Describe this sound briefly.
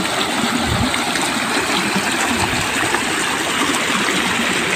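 Natural hot-spring water running and splashing over rocks in a shallow stream channel: a steady rushing.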